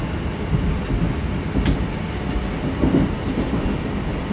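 Steady low rumble of a Yamagata Shinkansen E8 series train running, heard from inside the passenger car, with one faint click about two seconds in.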